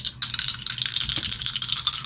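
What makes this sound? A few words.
dice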